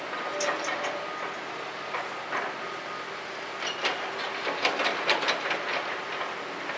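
Hitachi 210 excavator's diesel engine running steadily while its bucket tips broken concrete rubble into a steel tipper truck body. A clatter of chunks hits the bed about half a second in, and a longer, louder rattle of falling rubble follows from about three and a half to five and a half seconds in.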